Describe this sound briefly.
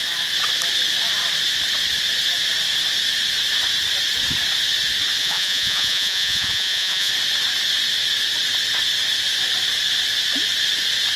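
A steady, shrill chorus of insects.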